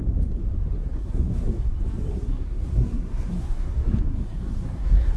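Wind buffeting the microphone: a loud, gusty low rumble.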